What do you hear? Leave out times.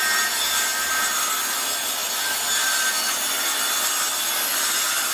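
A whole-shop vacuum system's motor spins up and runs with a steady hum.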